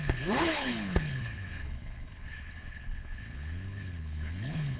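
Motorcycle engine heard from the rider's seat: the revs rise and fall twice in quick succession at the start, with two sharp clicks, then it runs at steadier, lower revs, with another brief rise and drop in revs near the end.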